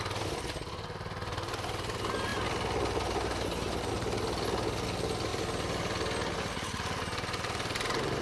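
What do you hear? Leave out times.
Petrol-engined plate compactor running steadily, its vibrating plate pounding as it is pushed over sand spread on artificial grass to work the sand infill in.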